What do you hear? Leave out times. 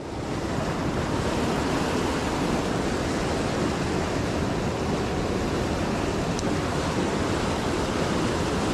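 Rapids of the South Platte River rushing over boulders.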